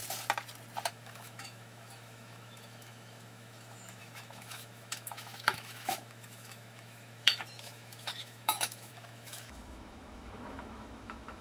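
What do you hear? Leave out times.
Stainless steel pot and lid being handled: scattered metal clinks and knocks.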